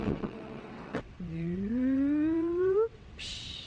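A sharp click, then a woman's voice in one long, rising, wordless call, like an excited drawn-out "heyyy" of greeting, followed near the end by a short high-pitched squeal.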